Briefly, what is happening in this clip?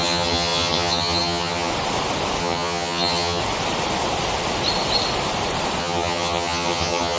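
Steady rushing water, an even noise that does not change.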